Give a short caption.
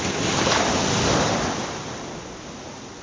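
Ocean surf.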